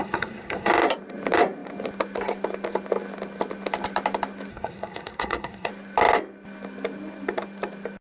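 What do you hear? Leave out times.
Cooking at the hob.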